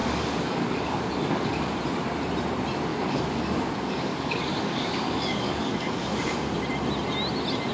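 Steady background noise with small birds chirping. The chirps are short and repeated, beginning about halfway through and growing more frequent toward the end.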